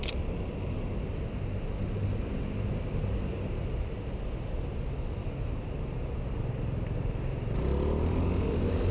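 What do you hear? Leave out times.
Steady low rumble of street traffic.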